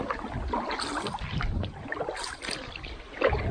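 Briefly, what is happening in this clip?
Kayak paddling.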